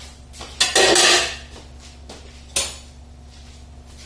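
Aluminium cooking-pot lid clattering as it is handled: a loud metallic clatter about a second in, then a single shorter knock near three seconds.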